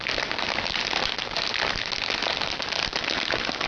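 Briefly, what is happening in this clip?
Crinkly plastic wrapping handled and pinched by fingers.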